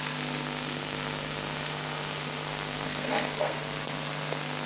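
Steady low electrical hum from the microphone and sound system, with a few faint clicks and a soft rustle about three and a half seconds in from Bible pages being handled.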